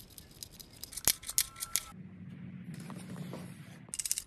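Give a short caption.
Small end-grain oak blocks clicking and knocking together as they are pushed into a brick pattern on a bench, in two bursts of rapid clicks.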